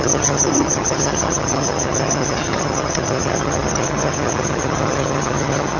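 Cricket chirping in a steady, rapid train of evenly spaced high pulses, over a low, steady background rumble.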